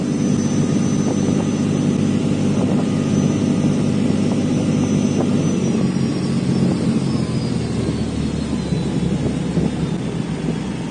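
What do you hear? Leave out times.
Rigid inflatable speedboat's engine running steadily under way, a constant drone with wind and water rushing past.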